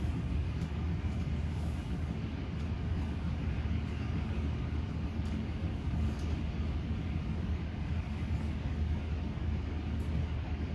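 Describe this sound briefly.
Steady low rumble of an old railway carriage running at speed along the track, heard from inside the carriage, with a few faint clicks.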